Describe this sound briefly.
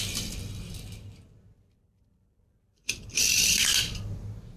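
Two Hot Wheels die-cast toy cars, one after the other, pushed off and rolling fast across a ceramic tile floor.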